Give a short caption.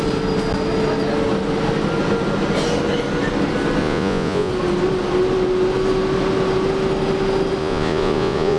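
Interior ride noise of a 2011 Gillig Advantage transit bus: a steady rumble under a drivetrain whine.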